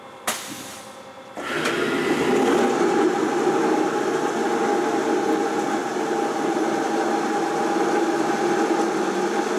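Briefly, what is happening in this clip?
Haas SL30 big-bore CNC lathe starting its program: a couple of clicks at the controls.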